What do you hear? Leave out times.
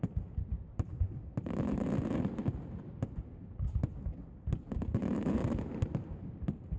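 Aerial fireworks display: a dense, continuous barrage of shell bursts and crackling bangs.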